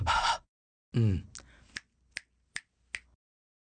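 A man snapping his fingers five times in an even rhythm, about two to three snaps a second, just after a short voiced sound from him.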